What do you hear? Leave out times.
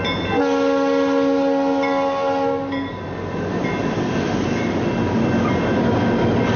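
Norfolk Southern diesel freight locomotives approaching.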